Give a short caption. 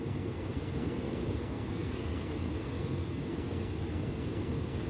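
Express passenger train hauled by a GEA-class diesel locomotive, its coaches rolling slowly past with a steady rumble as it pulls in to stop.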